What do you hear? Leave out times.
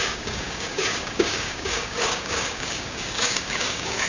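Paintbrush strokes applying rust primer to the bare metal inside a car's rear wheel arch.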